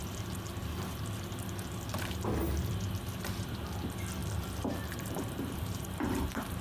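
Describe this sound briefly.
A pot of kadhi simmering with a steady low bubbling, and scattered knocks and clinks as fried pakoras are dropped in and stirred.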